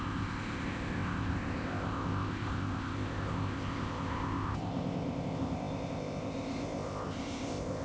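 Motorcycle engine at full throttle in a drag race, climbing in pitch and dropping back at each upshift, with a clear shift about four and a half seconds in, over steady wind rush.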